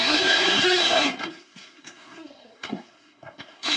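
DeWalt cordless drill driving screws into a wooden cabinet frame: a run of about a second and a half at the start, its whine rising then falling in pitch, and a shorter run near the end.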